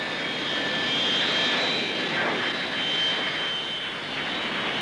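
Four Rolls-Royce Avon jet engines of a de Havilland Comet 4B on its landing roll, a steady jet noise with a high whine, swelling about a second in and easing off near the end as reverse thrust slows the airliner.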